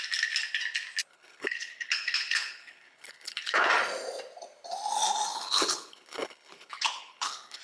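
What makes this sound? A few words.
spoon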